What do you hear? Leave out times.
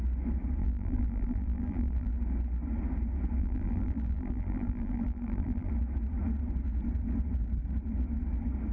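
Steady wind rumble on the microphone of a camera riding along on a racing bicycle at speed.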